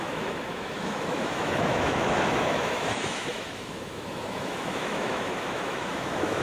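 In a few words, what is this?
ocean waves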